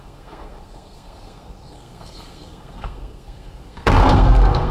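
Balcony door being pulled shut: a sudden loud clatter about four seconds in, lasting about a second, followed by a sharp click of the latch. Before it, faint birds chirping.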